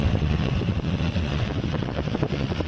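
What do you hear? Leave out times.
Car driving through heavy rain on a flooded street: a steady low rumble with water hiss and wind buffeting the microphone.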